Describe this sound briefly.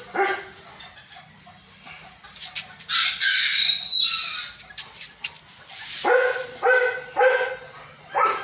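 Serama bantam roosters crowing again and again, with shorter calls between.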